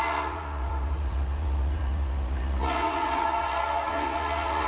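Diesel locomotive's multi-chime air horn sounding a chord: a short blast at the start, then a long blast from about three seconds in, over a steady low engine rumble.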